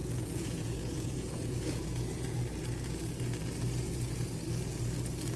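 Burger patties sizzling steadily on a wire grill over glowing charcoal, with a steady low hum underneath.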